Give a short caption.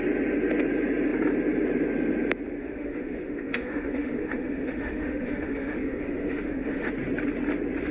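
Car driving on a snow-covered road: steady tyre and engine noise, with scattered light ticks.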